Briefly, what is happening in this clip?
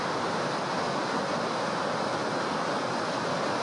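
Steady rushing of whitewater from the Spokane River pouring over the Monroe Street Dam and the falls below it, an even noise that does not change.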